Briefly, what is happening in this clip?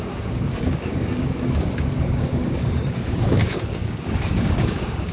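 Steady engine and road noise from moving vehicles.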